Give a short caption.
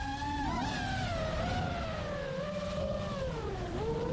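FPV quadcopter's brushless motors and propellers whining.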